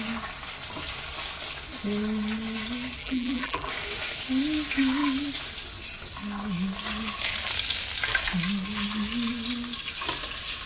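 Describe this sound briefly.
Fish frying in hot oil in a wok: a steady sizzle, with clicks and scrapes of a metal spatula stirring in the pan.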